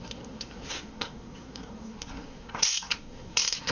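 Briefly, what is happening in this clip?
A hand tool clinking and scraping on the steel jaw of a cast-iron engineer's vice: a dozen or so sharp metallic clicks at irregular spacing, a few drawn out a little longer, over a faint steady hum.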